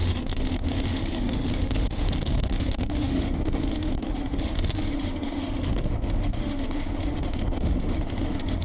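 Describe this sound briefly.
E-bike riding along, heard from a bike-mounted camera: steady wind rush and road rumble.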